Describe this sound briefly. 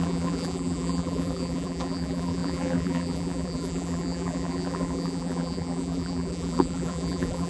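Honeybees humming steadily from an open hive, with scattered sharp clicks and cracks as a hive tool pries heavily propolized wooden frames loose. A faint insect chirp pulses evenly in the background.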